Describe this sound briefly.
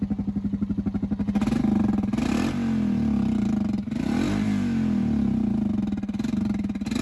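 Honda Rubicon ATV engine running steadily with repeated throttle blips, its pitch rising and falling several times.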